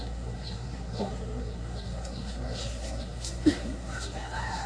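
Birds calling: a quick series of high, falling chirps, about three a second, with a few lower clucking calls over a steady low hum. One sharp knock comes about two-thirds of the way in.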